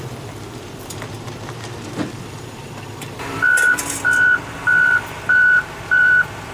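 Heavy equipment's engine running steadily with a low hum; about halfway through, its reversing alarm starts, giving five single-pitch beeps about two thirds of a second apart: the machine is backing up.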